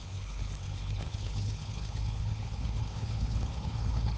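Arcade & Attica diesel locomotive's engine running with a low, steady rumble, growing gradually louder as the train readies to depart.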